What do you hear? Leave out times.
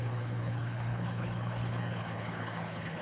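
Diesel engine of a tri-axle dump truck pulling away at low speed.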